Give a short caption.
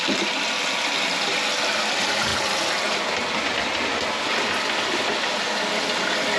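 Water running steadily into the kitchen sink and down the drain, with a steady mechanical hum underneath.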